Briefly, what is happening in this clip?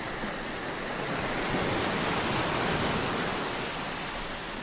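Gentle sea waves breaking over low rocks and washing up a sandy beach, in three slow surges that swell and ebb.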